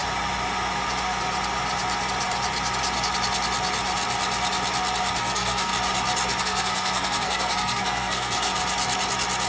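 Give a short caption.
Atomstack A10 Pro laser engraver running: a steady hum with a few constant tones, overlaid by a fine, rapid ticking as the laser head scans across the tile.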